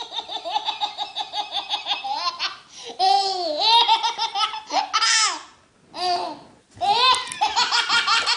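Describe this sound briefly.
A baby laughing hysterically in long runs of rapid, high-pitched belly laughs.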